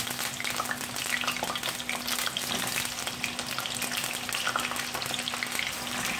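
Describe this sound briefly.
Raw potato slices sizzling and crackling in hot oil as they are dropped into the pan.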